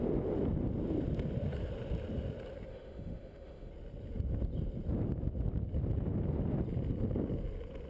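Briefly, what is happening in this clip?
Longboard wheels rolling fast down an asphalt hill, a steady low roar mixed with wind buffeting the microphone, swelling and easing as speed changes.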